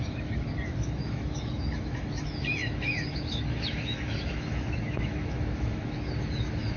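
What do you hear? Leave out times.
Many small birds chirping over a steady low rumble.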